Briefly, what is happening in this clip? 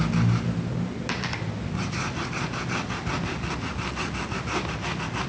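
Paintbrush stroking thinned fabric paint onto denim: soft, quick, evenly repeated scratchy strokes.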